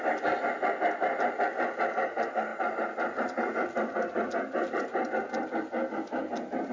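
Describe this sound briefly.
The steampunk pram's steam-engine effect runs with a fast, even chugging.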